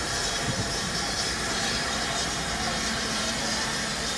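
Steam locomotive standing at rest, giving off a steady hiss over a steady low hum.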